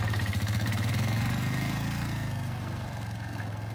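Sport ATV engine pulling away in first gear under throttle, growing fainter as the quad moves off.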